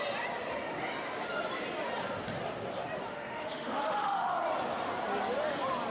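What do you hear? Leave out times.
Spectators' voices and calls in a gymnasium, with a basketball dribbled on the hardwood court.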